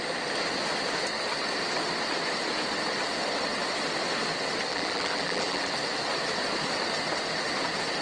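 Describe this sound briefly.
Steady heavy rainfall, an even hiss of drops, with a constant high-pitched ringing layered over it.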